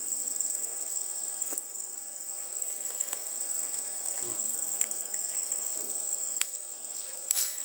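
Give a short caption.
Steady high-pitched insect chorus, one continuous shrill tone, with a few brief sharp clicks.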